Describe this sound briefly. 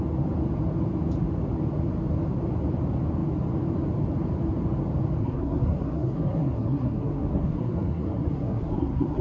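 Steady cabin noise inside a Boeing 737-700 airliner in flight on approach: a constant low rush of airflow and engine hum with no changes.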